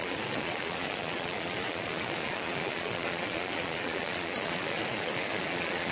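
Steady, even rush of a flowing stream.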